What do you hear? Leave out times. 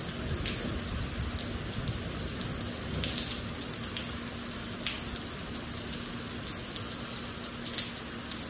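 Steady rain during a thunderstorm: an even hiss of rain falling on the ground, with scattered single drops ticking close by.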